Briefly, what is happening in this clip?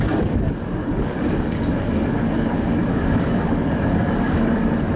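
Ride noise heard from inside a 1951 PCC streetcar rolling along the street: a steady rumble of wheels on rails.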